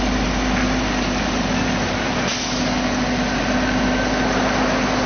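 Heavy diesel semi-trailer trucks running steadily with a constant low hum. There is a short air hiss about two and a half seconds in, typical of a truck's air brakes.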